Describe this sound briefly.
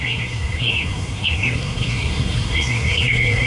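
Many small birds chirping and twittering steadily, over a low, even background hum.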